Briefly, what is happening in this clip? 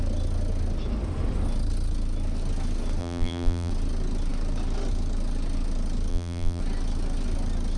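Volvo B7TL double-decker bus heard from inside, its six-cylinder diesel engine and cooling fan running at a steady road speed, the fan adding a steady high, vacuum-cleaner-like 'hoover' whine.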